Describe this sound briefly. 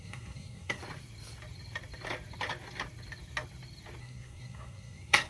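Crickets chirring steadily, with a scatter of sharp clicks and knocks from a folding camping table with a wooden-slat roll-up top and metal legs being unfolded and set up.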